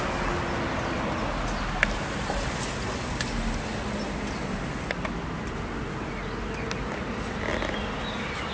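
Steady outdoor ambience around a flock of resting Brahma hens, with a low buzzing drone and a few faint clicks.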